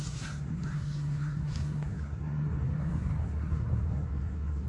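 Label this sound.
bird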